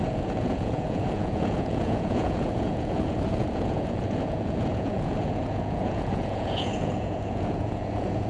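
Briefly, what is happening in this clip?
A motor scooter running at road speed, heard on board: a steady rush of wind and road noise with the engine running evenly underneath.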